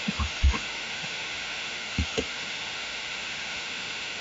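Steady hiss of a voice microphone's noise floor, with a few faint soft taps in the first two and a half seconds.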